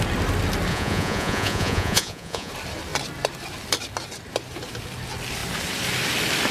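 Egg frying and sizzling in hot oil in a steel wok, with a metal ladle tapping and scraping against the wok in a string of sharp clicks from about two and a half seconds in. A low rumble under the sizzle drops away about two and a half seconds in, and the sizzle swells again near the end as rice and vegetables go into the wok.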